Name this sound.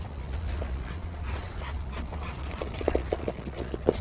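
dog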